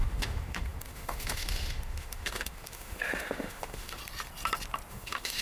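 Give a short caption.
Wood fire crackling in a metal fire grill while the burning logs are moved with metal tongs: many short clicks and wooden knocks, with brief scrapes of wood shifting on the grate.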